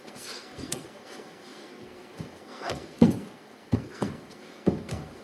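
A dancer's feet and body thudding on a stage floor: a sharp knock at the start, then a run of landings and stamps, the loudest about three seconds in, over a faint steady hum.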